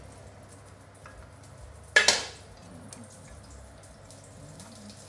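A metal spatula strikes the steel wok once with a sharp ringing clang about two seconds in, over a faint steady sizzle of roast pork belly reheating on low heat.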